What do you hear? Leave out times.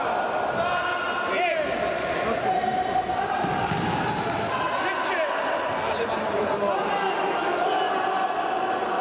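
Futsal being played on an indoor court: the ball being kicked and bouncing on the floor amid players' shouts, all echoing in a large sports hall.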